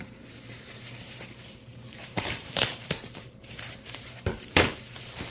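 Bubble-wrap packaging crinkling and tearing as it is pulled and ripped open, with louder sharp rustles about two and a half seconds in and again near five seconds.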